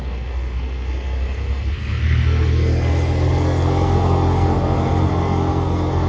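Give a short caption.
Yamaha Aerox 155 scooter's single-cylinder engine pulling hard up a steep hill climb.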